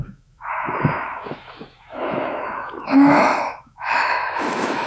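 A woman's soft, slow breathing close to a binaural microphone: three long breaths, with a short voiced hum in the middle one.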